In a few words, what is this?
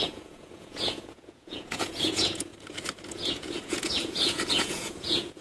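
aluminium foil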